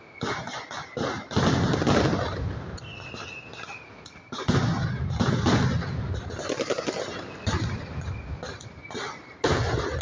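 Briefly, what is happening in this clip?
Mascletà firecrackers.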